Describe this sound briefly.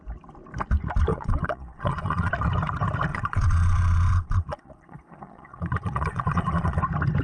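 A diver breathing underwater through a Blu3 Nemo surface-supplied regulator: a low rumble on each breath.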